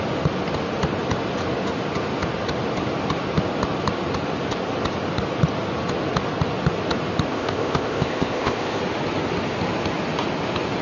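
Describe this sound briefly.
Steady rush of flowing water, with scattered sharp knocks from a pestle pounding in a mortar.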